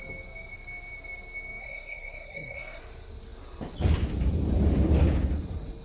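Seibu 2000 series electric train heard from on board: steady high-pitched whining tones from the running gear end about three seconds in. About four seconds in, a loud rushing noise lasts about two seconds, and then a steady lower hum carries on.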